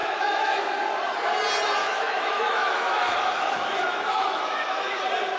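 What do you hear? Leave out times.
Indoor handball game sound: the ball bouncing on the court under a steady hum of crowd and player voices in the hall.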